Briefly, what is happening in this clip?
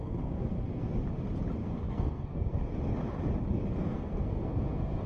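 Wind buffeting a helmet-mounted camera's microphone as a skier runs downhill.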